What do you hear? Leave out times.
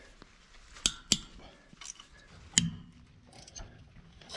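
Box-end wrench working the mounting bolts of a center pivot irrigation tower's wheel gearbox: scattered sharp metallic clicks and clinks, with a few duller knocks against the steel.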